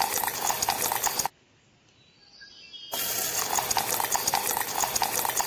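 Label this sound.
pouring cement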